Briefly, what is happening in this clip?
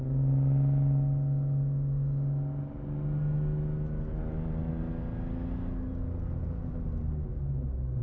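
BMW E36 328i's straight-six engine through a loud aftermarket exhaust, heard from inside the cabin under hard driving. The engine note climbs in pitch and drops back several times as the driver accelerates and changes gear.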